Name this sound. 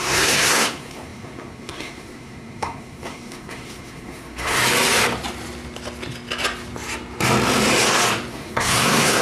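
wood scraper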